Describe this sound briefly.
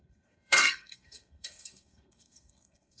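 Stainless steel dog bowl clinking and knocking on a concrete floor as it is handled: a few scattered sharp clinks with a short ring.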